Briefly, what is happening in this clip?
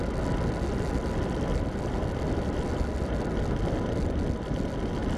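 Wind rushing over the microphone of a handlebar-mounted camera on a road bike descending a mountain pass at speed: a loud, steady, deep rush with a faint steady thin tone under it.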